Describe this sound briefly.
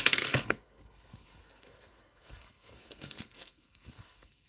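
A tangle of beaded necklaces and costume jewellery tipped out of a fabric bag onto a table.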